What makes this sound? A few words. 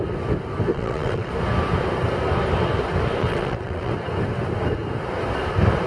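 road traffic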